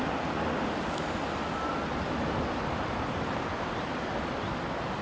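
Steady street traffic noise, an even low rumble with no single vehicle standing out.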